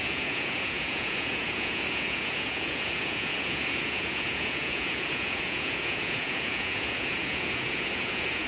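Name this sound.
creek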